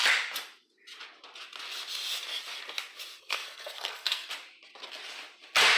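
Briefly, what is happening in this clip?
Styrofoam (expanded polystyrene) packaging insert being pried and pulled out of a cardboard box, creaking and rubbing.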